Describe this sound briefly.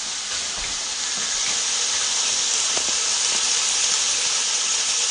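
Chopped onion, garlic, shallot, hot pepper and herbs sizzling in oil in a large steel pot, stirred with a wooden spoon.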